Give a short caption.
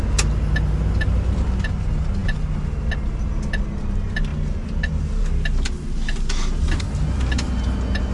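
Garbage truck's diesel engine running with a steady low rumble as it drives, heard from inside the cab.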